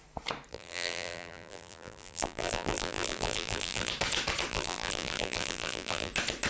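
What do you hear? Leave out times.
A deck of oracle cards being shuffled by hand.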